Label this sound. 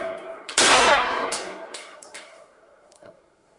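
pistol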